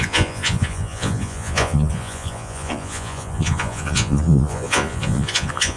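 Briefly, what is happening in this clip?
Scattered metallic clicks and knocks of hand work on a go-kart's steel frame and drive parts.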